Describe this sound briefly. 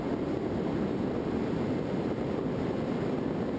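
Onboard sound of a Skywalker FPV model plane in flight: a steady rush of wind over the camera mixed with the hum of its electric motor and propeller. A faint high whine comes and goes a few times.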